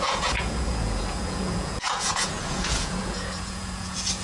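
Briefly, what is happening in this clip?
Hard plastic toy kit parts being handled and pressed together, giving short clicks and clacks.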